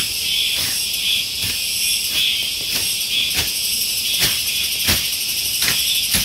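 Steady high chorus of insects in the forest, with sharp short swishes or snaps about every half second to a second as undergrowth is slashed with a hand blade.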